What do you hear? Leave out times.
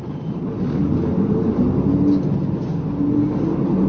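Medium-size route bus's engine heard from inside the cabin.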